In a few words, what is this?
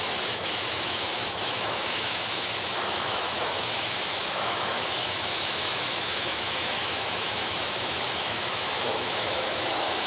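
spray gun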